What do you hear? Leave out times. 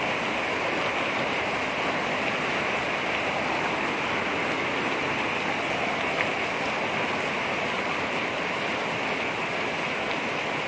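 Heavy rain pouring steadily onto clay-tile roofs, a dense, even hiss.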